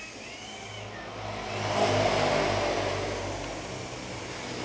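Engine of a passing motor vehicle. It grows louder to a peak about two seconds in, then fades.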